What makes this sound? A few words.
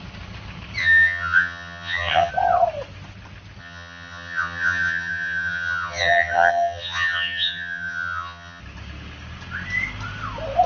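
laughingthrush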